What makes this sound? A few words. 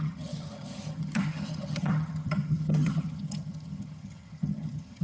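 laptop handling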